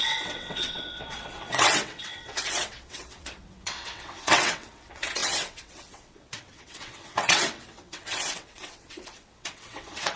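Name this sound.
paper tearing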